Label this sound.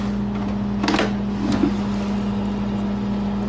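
ice dispenser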